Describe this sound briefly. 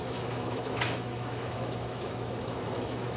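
Steady low hum and hiss of a kitchen with pans heating on the stove.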